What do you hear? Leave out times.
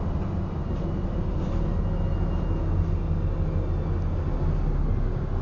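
Ride inside a moving MAZ-107 diesel city bus: a steady low engine drone with road noise, and a few faint knocks from the body.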